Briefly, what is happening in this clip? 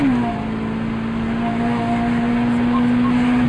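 Car engine under hard acceleration, heard from inside the cabin: revs climb through the gears.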